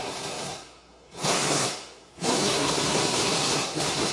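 Pneumatic tool run in four bursts, each from about half a second to a second and a half long, with short gaps between them.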